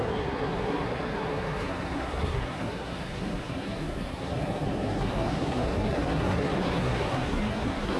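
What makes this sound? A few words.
ocean waves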